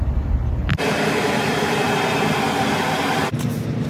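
A click about a second in, then a steady, even hiss with a faint hum under it, which cuts off suddenly about three and a half seconds in.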